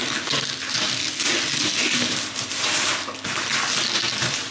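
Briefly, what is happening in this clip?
Plastic stretch film and bubble wrap rustling and crinkling in irregular bursts as they are wound around and pressed onto a package by hand.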